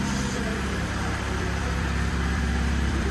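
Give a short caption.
A Mini Cooper Convertible's engine idling steadily, just after being started.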